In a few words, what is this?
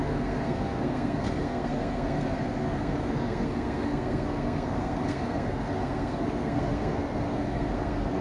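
bread oven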